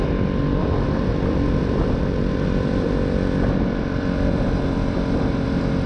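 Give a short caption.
Motorcycle engine running at a steady cruise, its pitch drifting a little up and down, with heavy wind rumble on a helmet-mounted microphone.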